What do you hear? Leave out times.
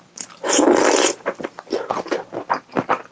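Close-miked eating of creamy fettuccine pasta: wet, sticky chewing and lip smacks throughout, broken by several short, loud slurps of noodles.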